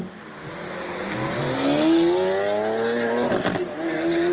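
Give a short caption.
Several supercar engines revving hard and accelerating, their pitch sweeping up and down and overlapping, with short sharp cracks in between during the busiest stretch.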